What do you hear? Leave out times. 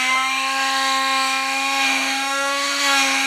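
Benchtop thickness planer running with a steady high whine.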